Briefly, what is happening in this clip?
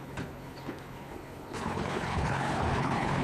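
A few faint knocks.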